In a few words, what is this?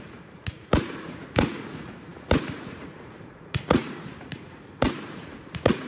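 fireworks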